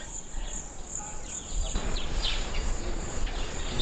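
Insects, crickets or similar, trilling in one steady high drone. From about halfway a louder low rumbling noise comes in, with a few short chirps over it.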